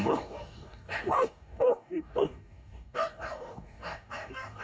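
Young Rottweiler barking at a small chicken, four loud short barks in the first two and a half seconds, then quieter short calls.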